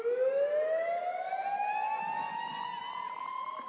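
A siren winding up: one long, loud wail whose pitch climbs slowly and steadily through the whole four seconds.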